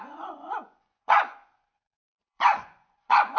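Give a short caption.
Small dog barking in quick runs of two to four sharp barks, with short pauses between the runs.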